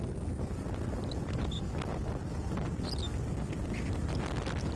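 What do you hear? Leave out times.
Wind buffeting the microphone of a camera carried on a moving vehicle, a loud steady rush with the low rumble of the vehicle's engine and tyres underneath.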